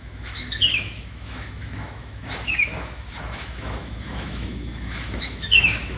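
A bird calling three times, each call a short chirp falling in pitch, over faint outdoor background noise.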